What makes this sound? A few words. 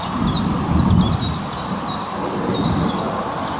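wading water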